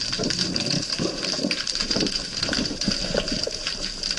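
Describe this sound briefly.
Water heard through an underwater camera.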